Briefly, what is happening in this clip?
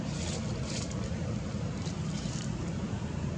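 A steady low rumble of a running engine.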